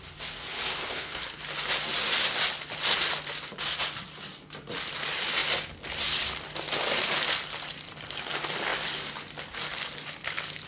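Aluminium foil crinkling and crumpling in bursts as it is folded and crimped by hand around a large piece of meat.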